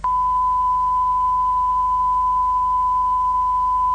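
A steady, single-pitch line-up test tone on a videotape recording, starting a moment in over a faint low hum.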